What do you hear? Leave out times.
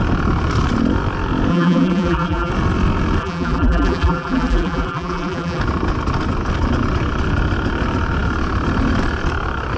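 Enduro motorcycle engine running steadily while the bike rides along a dirt trail, with wind and road noise mixed in.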